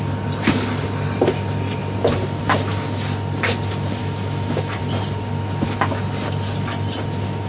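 Cotton sheeting being handled and folded on a table: soft rustles with scattered light clicks and clinks, a few of them grouped past the middle, over a faint steady hum.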